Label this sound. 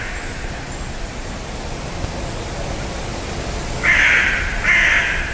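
crow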